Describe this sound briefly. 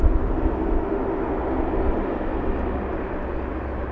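Lockheed C-130 Hercules's four Allison T56 turboprops running as the aircraft taxis, a steady propeller drone.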